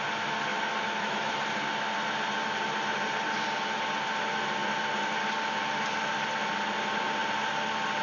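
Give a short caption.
Bomar Transverse 610.440 DGH band saw running, with a steady whine over its motor and blade drive as the saw arm lowers.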